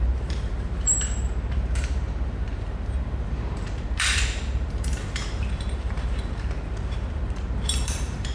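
Metal rope access hardware (carabiners and a hand ascender) clinking and rattling against each other as the gear on a harness is handled. There are three separate bursts of clinks, about half a second in, halfway through and near the end, over a steady low hum.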